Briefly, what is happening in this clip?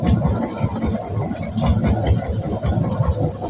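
Steady, high-pitched chorus of insects droning without a break.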